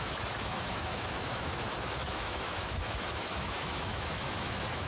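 Steady hiss of light drizzle and wind, with one soft knock about three seconds in.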